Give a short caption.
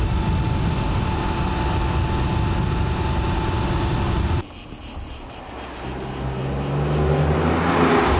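Porsche 911 Speedster (997)'s 3.8-litre flat-six engine accelerating and running through the gears, its pitch rising and falling with the shifts. The sound changes abruptly a few times as the shots cut, with one stretch of dense, low engine and road noise from close alongside.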